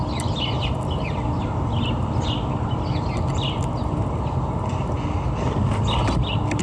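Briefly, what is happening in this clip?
Small songbirds chirping on and off.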